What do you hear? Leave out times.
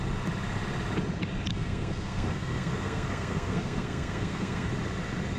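A pickup truck being driven, heard from inside the cab: steady engine and road noise.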